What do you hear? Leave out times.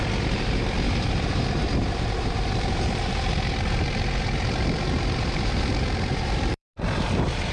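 2008 New Holland T6070's 6.7-litre six-cylinder diesel engine running steadily while working a McConnel PowerArm hedge cutter.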